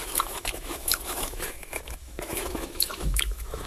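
Close-miked chewing and biting of spoonfuls of juicy watermelon flesh: a run of short, wet crunches.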